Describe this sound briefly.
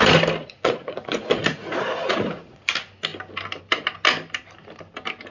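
Irregular clicking and clattering of hard plastic toy parts being handled, with wheels fitted and plastic screws turned with a toy screwdriver.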